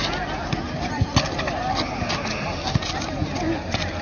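Futsal game ambience: scattered, distant voices of players and spectators, with a few short sharp knocks from the ball and shoes on the asphalt court.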